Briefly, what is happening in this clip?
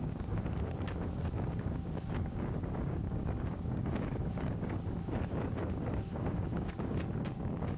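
Wind buffeting the microphone hard over the steady drone of a motorboat running at speed, with water rushing in its wake.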